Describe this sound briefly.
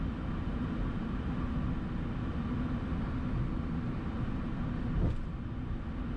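Steady flight-deck rumble and hum of a Boeing 737-800 taxiing on its CFM56-7B engines.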